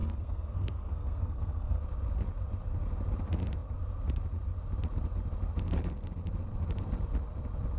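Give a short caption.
Wind rushing over the microphone of an onboard camera on a racing bicycle at speed, with a faint steady hum underneath and scattered sharp clicks and rattles.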